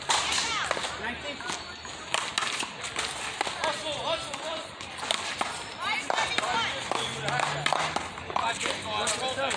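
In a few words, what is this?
paddleball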